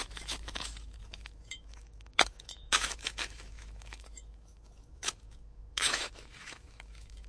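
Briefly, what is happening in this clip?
Hand trowel digging: a long series of short scrapes at uneven intervals, often coming in quick clusters of two or three.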